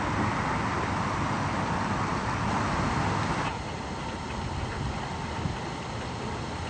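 Steady rushing outdoor noise, changing in tone about three and a half seconds in.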